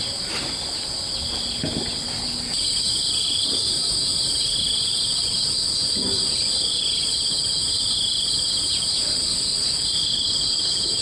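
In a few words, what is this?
insects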